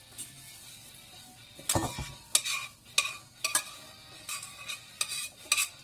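A metal utensil scraping and knocking against bowls as food is scraped from one bowl into a stainless steel mixing bowl. There is a heavier thud about one and a half seconds in, then repeated sharp clinks and scrapes, about one or two a second.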